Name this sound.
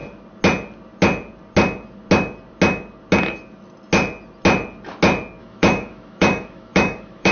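hammer on anvil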